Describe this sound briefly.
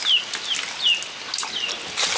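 Braised bamboo shoots and their brine being scooped into a basin.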